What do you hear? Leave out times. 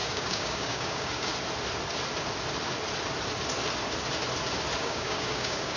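Steady rain noise, an even hiss.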